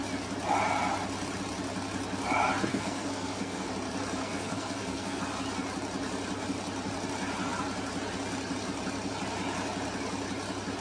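Vehicle engine idling steadily, with two short voice-like sounds about one and nearly two and a half seconds in.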